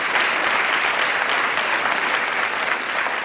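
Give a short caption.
Large auditorium audience applauding.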